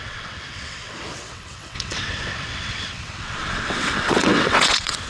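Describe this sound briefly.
Handling noise from a fishing line jigged by hand over an ice hole.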